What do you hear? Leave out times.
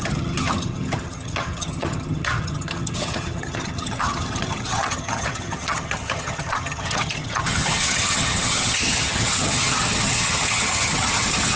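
A small wheeled mobile robot's electric drive motors running.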